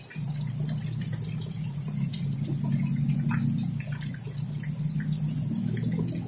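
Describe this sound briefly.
Steady rain falling, with many close drips and splashes scattered through it, over a low steady hum.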